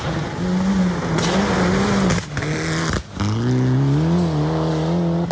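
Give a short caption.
Rally car engine revving hard on a gravel road, its pitch climbing through each gear and dropping at each shift or lift, over and over.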